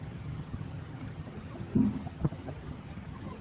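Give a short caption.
Crickets chirping faintly in a quick, even rhythm, over a steady high insect hum. A few sharp knocks.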